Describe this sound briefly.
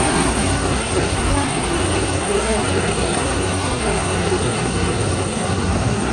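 Steady drone of running diesel machinery in a boat's engine room.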